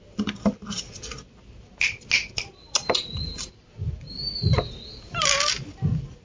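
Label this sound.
finger snapping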